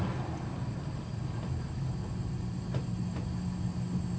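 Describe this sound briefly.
Rough sea from a ship.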